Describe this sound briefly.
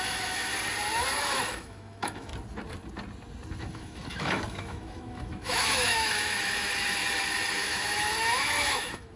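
Ryan's Equipment 2059 hydraulic grapple saw on an excavator, its saw running in three loud cutting passes through a tree trunk. Each pass is a high whine that sags in pitch and swings back up as the cut ends.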